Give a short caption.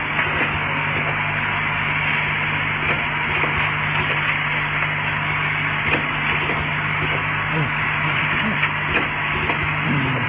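Vibratory cap-sorting bowl feeder of a capping machine running: a steady low buzz under a dense rattle of dropper caps, with scattered sharper clicks.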